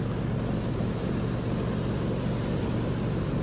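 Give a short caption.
Motorized snow tow (motor-dog) engine running steadily under way, with a constant drone and some wind noise on the microphone.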